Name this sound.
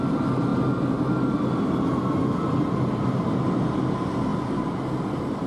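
freight train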